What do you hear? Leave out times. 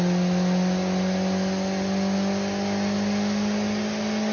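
VW Lupo's 1.8T 20-valve turbocharged four-cylinder engine, with a decat pipe and full exhaust system, on a rolling-road dyno pull.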